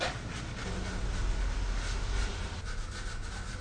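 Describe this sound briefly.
Scratchy rubbing strokes of stain being brushed and wiped onto wood, over a low steady rumble.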